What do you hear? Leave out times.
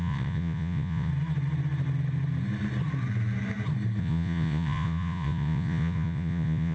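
Multirotor copter's electric motors and propellers buzzing loudly right at the onboard camera, the pitch rising and falling as the throttle changes in flight.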